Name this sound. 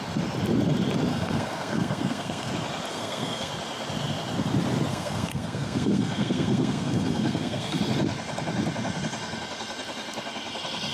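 wind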